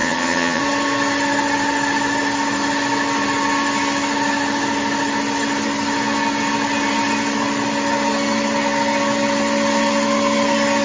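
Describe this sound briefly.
Laguna 14BX bandsaw running with its carbide-tipped blade cutting lengthwise through a sycamore log: a steady motor hum and whine from the blade in the wood.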